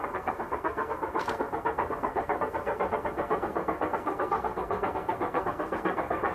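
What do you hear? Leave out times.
Steam locomotive working hard, its exhaust a continuous rapid chuffing.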